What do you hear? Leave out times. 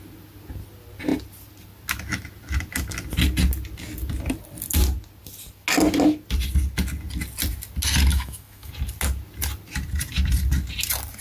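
Hand work inside an opened ThinkPad T61 laptop: irregular scratchy rasps, rustling and small plastic clicks as taped wires and cables are pulled loose around the CPU heatsink.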